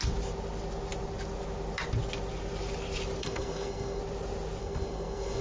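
A few sharp clicks and knocks of plastic and metal as a ribbon cable is unplugged from an inverter's display board and the front cover is handled. The two loudest come about half a second and about one and a half seconds in, over a steady hum.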